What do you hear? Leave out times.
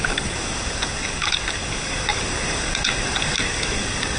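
Steady hiss of water heard through a towed underwater camera's housing.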